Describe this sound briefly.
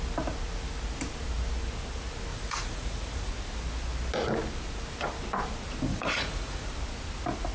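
Scattered clicks, taps and light knocks of metal hand tools working on a Suzuki GS550 carburetor rack.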